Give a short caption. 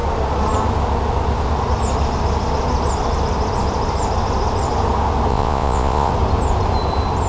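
Honeybees buzzing around an opened hive: a steady low hum, with faint high chirps scattered over it.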